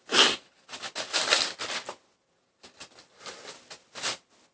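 Thin Bible pages being flipped and riffled by hand: a run of papery rustles, a short sharp one near the start, a longer riffle from about one to two seconds in, then a few shorter flicks near the end.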